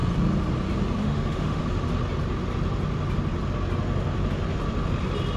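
Street traffic: a vehicle engine running close by, a steady low rumble, with a faint steady whine above it.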